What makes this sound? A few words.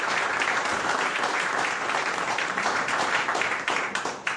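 applause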